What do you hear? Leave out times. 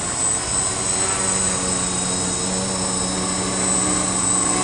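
Witespy quadcopter's electric motors and propellers whining in flight, the pitch wavering up and down as the motors speed up and slow down to hold it steady in high wind.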